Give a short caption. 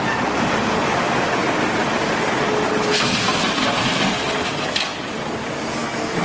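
Heavy dump truck running, a steady engine and road noise.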